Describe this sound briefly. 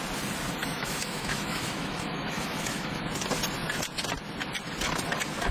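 Handling noises: small clicks, scrapes and rustles of a plastic wet-wipe packet and wrapper being worked at a wooden table.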